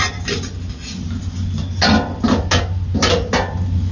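A series of light metal clicks and knocks: steel kitchen tongs striking and pushing shut the stainless steel door of a stovepipe oven, with most of the clinks coming in a cluster in the second half.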